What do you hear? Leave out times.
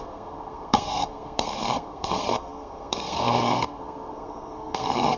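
Electric arc welder crackling in eight short bursts.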